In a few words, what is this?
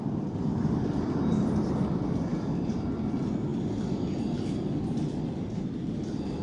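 jet aircraft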